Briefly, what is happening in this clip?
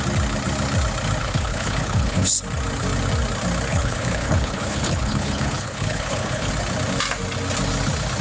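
Compact farm tractor's engine running steadily while the tractor sits bogged down in a deep, flooded, muddy canal.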